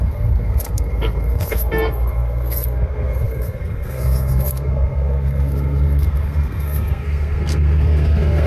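Motor vehicle engine running steadily nearby, growing louder near the end, with a short horn toot about two seconds in.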